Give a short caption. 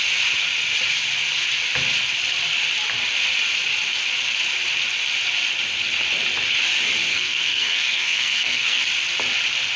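Chicken and spice masala sizzling as it fries in a non-stick wok-style pan, stirred and scraped now and then with a wooden spatula.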